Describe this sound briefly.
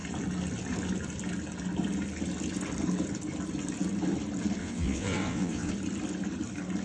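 Steady rush of running water, like a tap left running, over a low hum, with a few light clicks on top.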